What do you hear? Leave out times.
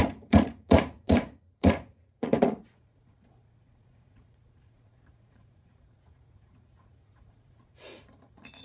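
A hammer tapping on metal engine parts during cylinder-head assembly.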